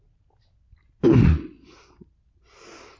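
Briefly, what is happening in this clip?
A man's breathing and sighs in several short separate breaths.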